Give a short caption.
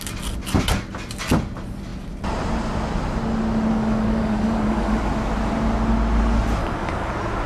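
A knife cutting through sweet potato onto a plastic cutting board, heard as many quick, irregular knocks over a steady background hum.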